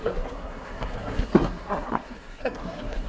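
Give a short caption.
Intense Tazer MX Pro electric mountain bike rolling down a dirt forest trail: tyres on dirt and roots with irregular knocks and clatter from the frame, chain and suspension, over a low rumble of wind on the helmet camera.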